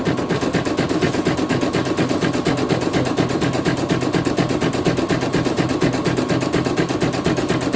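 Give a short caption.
CNY portable embroidery machine stitching a design at a fast, even rhythm, with the needle running steadily while the embroidery unit moves the hoop.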